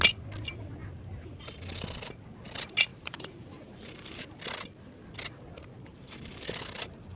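A knife scraping and cutting a white pomfret while it is cleaned: a handful of short, sharp strokes a second or two apart.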